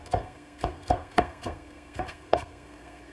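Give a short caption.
Chinese cleaver chopping diced carrot on a wooden cutting board.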